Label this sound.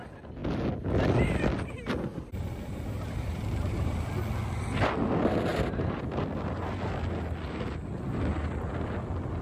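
wind noise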